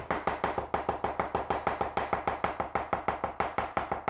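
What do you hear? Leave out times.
High-carbon steel cleaver rapidly chopping smashed garlic on a wooden cutting board.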